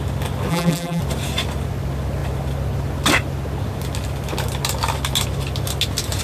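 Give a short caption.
Plastic food packaging rustling and crinkling in short bursts as bread and a packet of bacon are handled, with a few sharp knocks.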